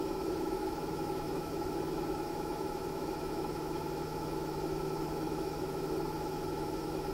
CPU Motor 1
Recorder with Korg contact just like previous reording, but from a different perspective and placing on the CPU.
cm300, korg